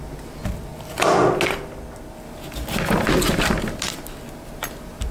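Kitchen knife slicing through pepper-crusted meat on parchment paper over a wooden cutting board: a few cutting strokes with knocks of the blade on the board, the loudest about a second in and several shorter ones around two and a half to three and a half seconds in.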